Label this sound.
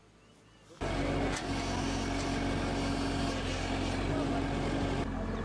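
engine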